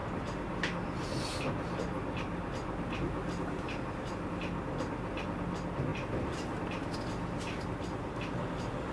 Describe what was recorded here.
Bus to to Hakone-Yumoto. Recording with Olympus DM-550